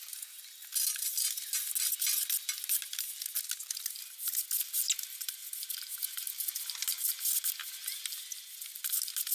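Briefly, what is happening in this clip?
Wet sand mixed with canola oil being scraped and spread over corrugated metal sheeting: an irregular run of short gritty scrapes and light clicks.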